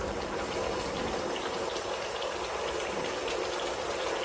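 Chopped tomatoes, peppers, onions and chillies simmering in oil in a wok: a faint, steady bubbling with many small crackles.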